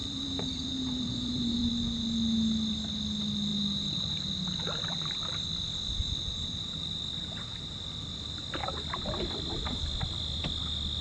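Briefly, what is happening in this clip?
A steady, high-pitched insect chorus over a canoe moving on calm water.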